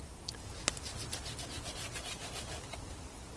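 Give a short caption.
Small knife slicing pork fat on a wooden log round: faint, repeated cutting and scraping strokes, with a few sharper ticks as the blade meets the wood.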